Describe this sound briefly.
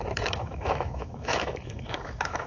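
Clear plastic blister packaging crinkling and crackling in irregular snaps as it is cut and pulled away from its cardboard backing card.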